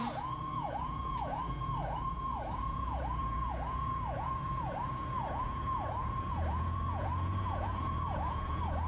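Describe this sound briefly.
Fire engine siren heard from inside the truck.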